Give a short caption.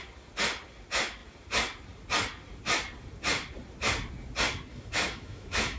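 A woman doing breath of fire.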